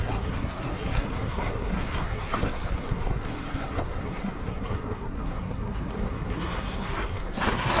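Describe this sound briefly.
A cast net landing on shallow river water.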